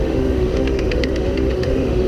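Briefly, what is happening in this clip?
Small off-road engine running steadily at a held speed, its pitch wavering only slightly.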